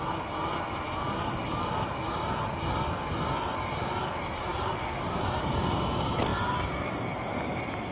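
Riding noise from an electric dirt bike on the move: wind rushing over the microphone and tyre hum, with a faint electric-motor whine that wavers slightly in pitch.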